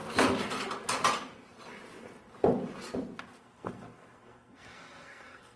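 A short scuffle around a metal-framed classroom chair: a seated person is shoved off it and someone else takes the seat. There is a burst of clattering knocks and shuffling, then a sharp knock about two and a half seconds in and a few lighter bumps.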